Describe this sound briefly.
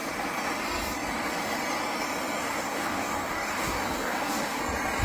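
Propane torch burning steadily as it shrinks heat-shrink tubing over spliced well-pump wires, with low gusty rumbles underneath.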